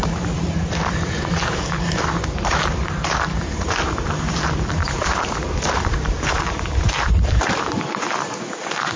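Footsteps on a bark-chip garden path at a steady walking pace, about two steps a second. A low rumble runs underneath and stops with a low thump about seven and a half seconds in.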